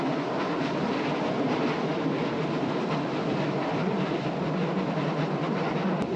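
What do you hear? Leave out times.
Metre-gauge GoldenPass Line (Montreux–Oberland Bernois) train running along the track: a steady, even running noise of wheels on rails with no change in pace.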